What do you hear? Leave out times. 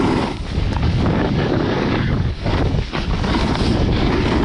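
Wind buffeting an action camera's microphone, mixed with a snowboard's base and edges scraping over packed snow during a run.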